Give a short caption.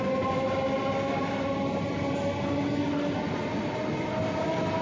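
Electric local train (EMU) running through a station.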